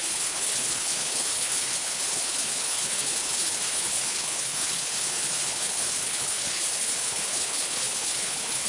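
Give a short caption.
Waterfall pouring into a pool, heard from close behind the falling water under a rock overhang: a steady, unbroken rush.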